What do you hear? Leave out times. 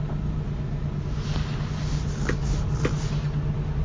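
Engine running steadily with a low hum.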